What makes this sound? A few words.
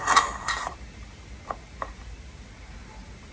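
clicks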